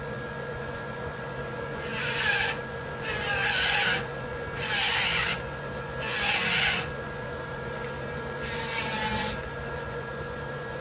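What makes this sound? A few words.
file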